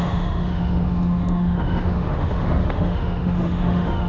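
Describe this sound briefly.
Airbus A340-300 airliner heard from inside the cabin while it rolls on the ground: a steady hum from its CFM56 engines over a broad rumble of airflow and wheels.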